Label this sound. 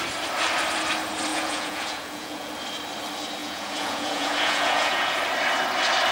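jet aircraft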